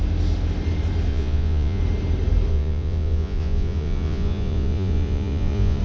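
StreetLite single-deck bus heard from inside the saloon while driven hard at motorway speed: a steady engine drone over heavy, even road rumble.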